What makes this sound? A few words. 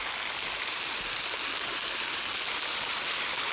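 fountain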